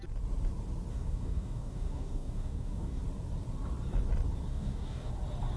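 Steady low road and engine rumble of a car driving at speed, heard from inside the cabin, after a split second of silence at the start.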